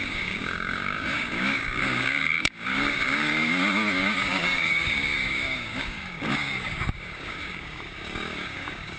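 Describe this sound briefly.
Suzuki RM-Z250's single-cylinder four-stroke engine heard from the handlebars, revving up and down again and again as the bike is ridden hard around a motocross track.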